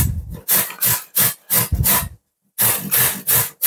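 Raw carrot being grated by hand on a metal grater: rasping strokes, about three a second, with a short pause a little past halfway.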